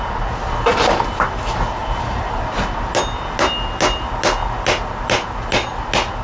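Hammer blows on the top end of a cherry axe handle held head-down, driving the handle into the eye to seat the axe head. A few knocks about half a second in, then a steady run of ten sharp strikes, about two a second.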